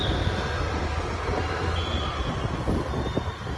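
Steady low rumble of wind buffeting the microphone of a moving handheld camera, with two brief faint high tones.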